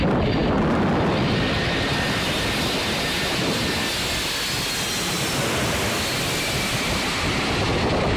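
Boeing 747-400's four turbofan engines on final approach, passing low overhead: a loud, steady jet rumble. A hiss builds about a second in and eases near the end, with faint high whines above it.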